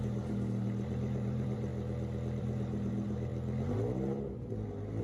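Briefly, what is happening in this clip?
BMW M6 E63's V10 engine, heard through an aftermarket Kreissieg F1 exhaust, holds a steady note.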